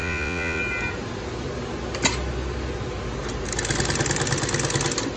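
Mitsubishi twin-needle industrial lockstitch sewing machine: a single sharp click, then a rapid run of needle strokes for about a second and a half, ending with a couple of clicks near the end.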